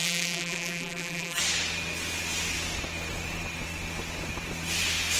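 Fully automatic shrink-wrap packing machine running: a steady low electric hum with a thin high whine, broken three times by short bursts of hissing air.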